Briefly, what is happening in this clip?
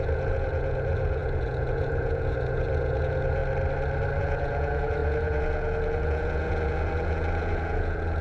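BMW K1600 GTL's inline-six engine running steadily at cruising speed, its pitch drifting gently down and back up, over a steady low rumble.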